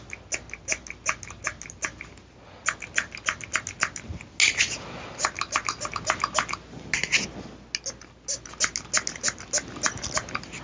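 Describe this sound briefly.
Plastic trigger spray bottle spritzing close to the microphone: many short, crisp sprays, some in quick runs, with a few brief pauses.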